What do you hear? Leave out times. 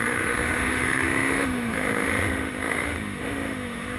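Honda XR 250 Tornado's single-cylinder four-stroke engine ridden hard, its revs climbing and dropping again and again as it pulls through the gears.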